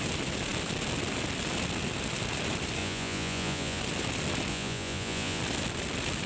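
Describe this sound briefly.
Tecnam P2002 Sierra ultralight in steady cruise: its Rotax 912 four-cylinder engine and propeller running evenly under heavy wind rush on a camera mounted beneath the wing. A steady high whistle sits over it.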